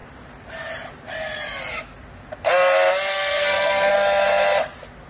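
Battery-powered handheld strapping tool on plastic strap: a motor whine in two short spells about half a second in, its pitch falling as it draws the strap tight, then a louder steady buzz for about two seconds as it friction-welds the strap joint.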